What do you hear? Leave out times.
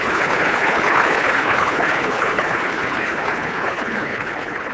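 Audience applauding.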